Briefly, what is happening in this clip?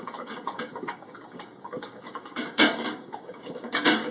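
A yellow Labrador eating from a stainless steel bowl in a wire stand: quick clicking crunches and the metal bowl clattering against the stand.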